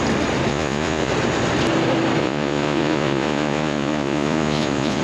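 Steady drone of a parked jet airliner on the apron, its engine or auxiliary power unit running, with a steady hum at one pitch from about one and a half seconds in.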